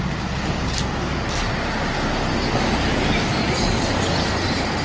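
Traffic noise: a motor vehicle passing on the street, a steady noise heaviest in the low end.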